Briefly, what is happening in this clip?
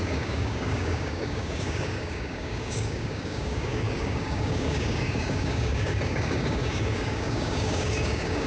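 Norfolk Southern freight train rolling past.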